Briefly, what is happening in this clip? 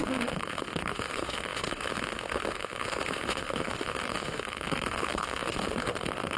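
Wind buffeting a head-mounted camera's microphone: a loud, steady rush full of crackling clicks.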